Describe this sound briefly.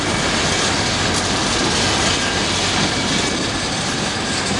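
Long intermodal container freight train passing close by: a loud, steady clatter and rumble of wagon wheels on the rails, with rhythmic clickety-clack.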